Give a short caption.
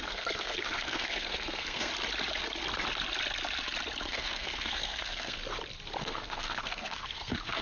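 Water from a garden hose trickling and splashing into a shallow muddy pool, with piglets shifting and splashing in the water.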